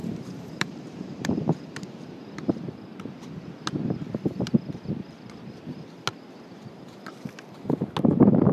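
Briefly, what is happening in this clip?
Scattered soft taps of a football being juggled on foot and knee, over a low outdoor rushing noise.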